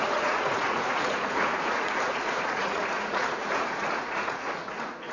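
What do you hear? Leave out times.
Crowd applause with cheering whoops.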